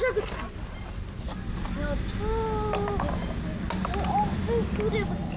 Gyumri, Arménie - Children
While we were eating in a park, some children went and played around us. They were playing football with an old plastic bottle.